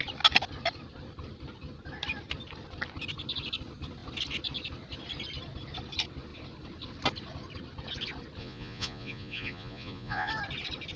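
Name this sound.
birds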